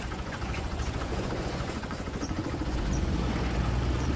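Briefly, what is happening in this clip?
Inboard engine of a long-tail canal boat running steadily underway, a rapid low pulsing.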